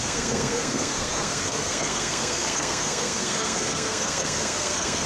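Floodwater rushing along a flooded street: a steady, loud, unbroken wash of moving water.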